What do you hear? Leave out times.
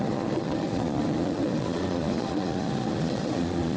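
Cabin running sound of a resistance-controlled Nishitetsu 5000 series electric train at speed: a steady low hum from the traction motors under the noise of the wheels on the rails.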